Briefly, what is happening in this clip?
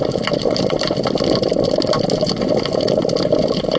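Underwater ambience picked up by a submerged camera while snorkeling: a steady rushing hum of the sea with many small crackling clicks scattered throughout.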